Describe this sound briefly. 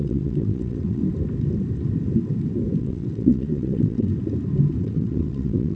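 Steady, muffled low rumble of underwater ambience.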